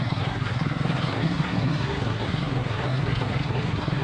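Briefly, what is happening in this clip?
Mitsubishi Fuso 220PS self-loader truck's diesel engine running steadily as the loaded truck moves slowly along a dirt road, with wind noise on the microphone.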